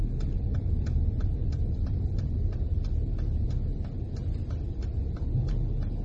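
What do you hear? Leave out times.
Steady low rumble of a car's engine and tyres heard from inside the cabin while driving slowly in traffic.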